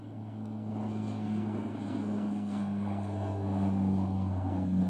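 CASA CN-235's two General Electric CT7 turboprops at take-off power as the aircraft climbs out, a steady low propeller drone that grows louder over the first second or so.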